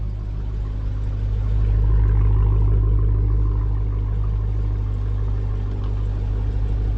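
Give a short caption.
Dodge Challenger SRT Hellcat's supercharged 6.2-litre Hemi V8 idling with a deep, steady rumble.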